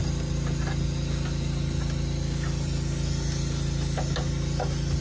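Plastic wiring-harness connectors being handled and pushed together, giving a few sharp clicks: one shortly after the start and several near the end, the loudest about three and a half seconds in. A steady low hum runs underneath.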